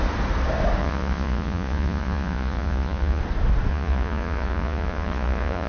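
Steady outdoor rumble of road traffic with wind noise on the microphone, a faint steady hum running underneath.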